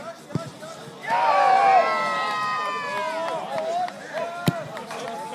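Several men shouting loudly at once for about two seconds. About three-quarters of the way through comes a single sharp thud of a football being struck.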